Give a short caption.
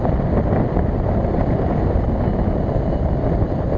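Off-road vehicle engine running under a heavy low rumble.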